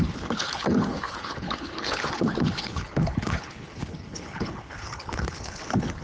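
Kayak paddle strokes: double-bladed paddle blades dipping into and splashing out of sea water, in short irregular splashes roughly a second apart.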